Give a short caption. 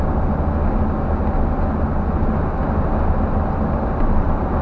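Scania K124 360 coach driving steadily at cruising speed, heard from the driver's seat: a constant low drone from its 12-litre inline-six diesel with tyre and road noise, and a few faint ticks.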